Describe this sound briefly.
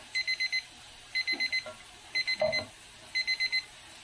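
A timer alarm going off.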